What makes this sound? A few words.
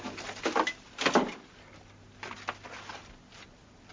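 objects handled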